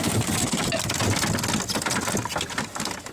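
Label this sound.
fish thrashing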